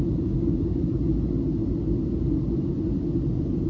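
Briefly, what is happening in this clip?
Steady deep drone inside the cabin of a Boeing 737-500 airliner in flight: engine and airflow noise, unchanging throughout.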